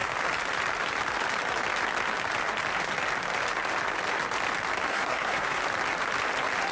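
A studio audience applauding: steady, dense clapping.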